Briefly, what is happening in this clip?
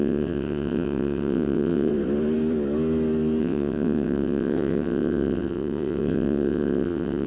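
KTM two-stroke dirt bike engine running under load on a dirt trail, its pitch rising and falling over and over as the throttle is worked.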